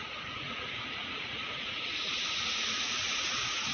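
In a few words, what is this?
waterfall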